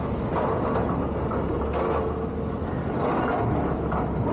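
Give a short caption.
Excavator working rock on a breakwater: a steady low diesel rumble with scattered knocks and clatters.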